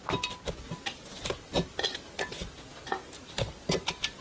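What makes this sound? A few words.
pouring water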